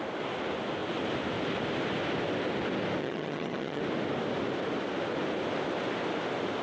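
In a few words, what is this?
ocean waves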